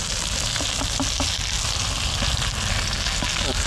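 Masala-coated fish sizzling in hot coconut oil in a nonstick frying pan, a steady hiss with a few small sharp pops and clicks; the fish is fried through and ready.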